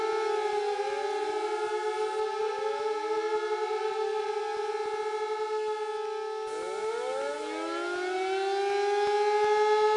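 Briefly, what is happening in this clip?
Alarm siren wailing.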